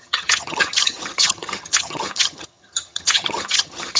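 Hands rubbing and scrubbing a wet red acrylic sheet in a stainless-steel sink: a quick, uneven run of crunchy scraping strokes, several a second, with a short break a little after two seconds in.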